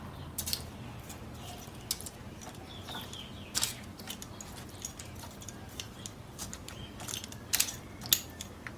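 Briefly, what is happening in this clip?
Light kitchen handling noises: scattered small clicks and taps.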